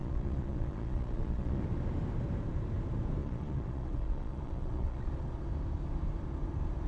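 Motorcycle riding at speed, heard from the rider's seat: a steady low rumble of engine, wind and road that does not change.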